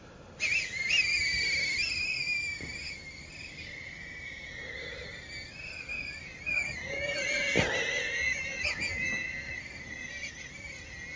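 BetaFPV Cetus FPV micro quadcopter in flight on a 1S battery, its tiny motors and propellers giving a high-pitched whine that wavers up and down in pitch. The whine starts about half a second in.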